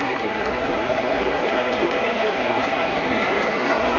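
Lionel O-gauge model trains running on three-rail track: a steady electric motor whine with light ticking from the wheels and gears.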